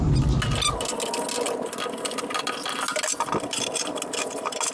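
Irregular light clicks and taps of hands working a Wright Vac blower unit, fitting its drive belt onto the blower pulley.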